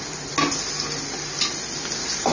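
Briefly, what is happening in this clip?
Shallots and curry leaves sizzling in hot oil in an aluminium kadai, with a steel spoon scraping and clinking against the pan in irregular strokes as it is stirred.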